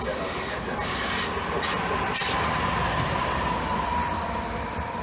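Trenitalia E412 electric locomotive running light past the platform, its wheels rumbling on the rails. Several short hissing bursts come in the first two and a half seconds, and a faint steady whine sounds through the middle.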